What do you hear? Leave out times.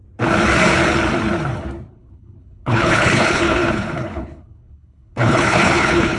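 Ninja BN801 Professional Plus 1400-watt blender pulsing on leafy greens in its pitcher.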